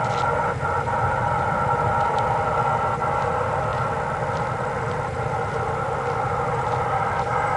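Steady roar of a burning natural-gas well blowout, gas jetting uncontrolled from a shallow gas pocket, with a few faint ticks.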